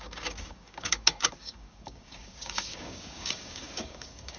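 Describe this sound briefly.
A bunch of car keys jangling, with a series of sharp clicks and knocks, as the key is put into the ignition.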